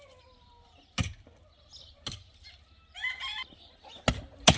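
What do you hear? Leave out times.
A pickaxe strikes hard, stony ground again and again in sharp knocks, with shovels scraping and stones clattering.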